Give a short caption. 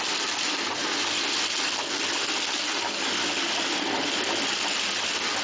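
RIDGID K-400 drum drain cleaning machine running, its electric motor turning the drum while the spinning spiral cable is power-fed through the AutoFeed head into a floor drain: a steady mechanical noise over a low hum.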